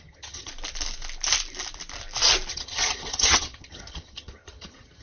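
Foil wrapper of a basketball trading-card pack crinkling and tearing as it is ripped open by hand, in a run of loud rustling bursts lasting about three seconds.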